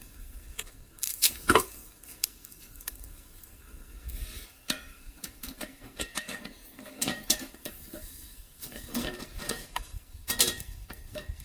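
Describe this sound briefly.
Metal camp cookware clinking and clanking as a pot and its lid are handled over a campfire.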